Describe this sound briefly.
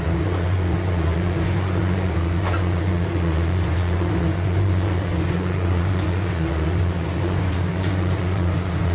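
Steady low hum of a motor or appliance running without change.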